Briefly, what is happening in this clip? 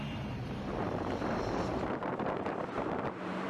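Sports car engines accelerating away.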